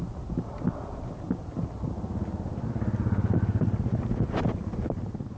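A motorcycle engine passing close by, growing louder to a peak about three to three and a half seconds in and then fading. Scattered sharp knocks and rattles come through throughout.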